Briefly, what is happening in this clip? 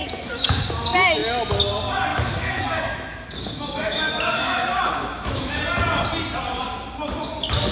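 Basketball game in a gym.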